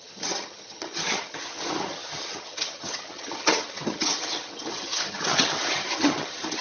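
Cardboard parcel box being worked open by hand: irregular scraping, rustling and tearing of cardboard and packing tape.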